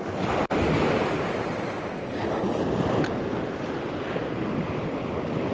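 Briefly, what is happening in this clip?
Sea surf: small waves breaking and washing up over the sand in the shallows, a steady rush that swells and eases.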